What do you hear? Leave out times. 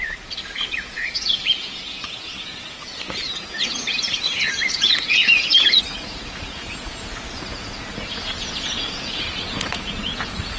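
Several wild birds singing and chirping together in many short, quick rising and falling calls.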